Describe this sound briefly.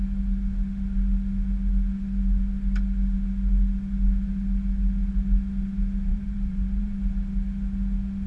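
Airliner cockpit noise as the aircraft rolls down the runway: a steady low rumble with a constant hum, holding the same level and pitch throughout.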